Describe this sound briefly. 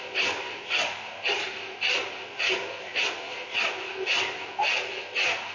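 Kapalabhati yogic breathing.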